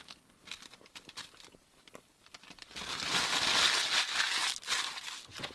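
Paper burger wrapper being crumpled up by hand: scattered crackles at first, then a dense run of crinkling from about two and a half to five seconds in.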